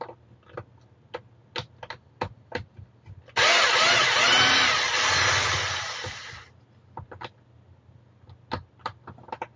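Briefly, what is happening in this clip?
Cordless electric screwdriver running in two bursts.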